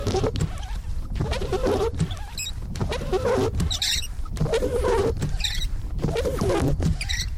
Sound effects > Vehicles
Ford 115 T350 - Windscreen wipers (wet)
115, Ford-Transit, August, France, A2WS, Single-mic-mono, Vehicle, 2003-model, Old, Van, 2003, Ford, T350, Tascam, SM57, FR-AV2, 2025, Mono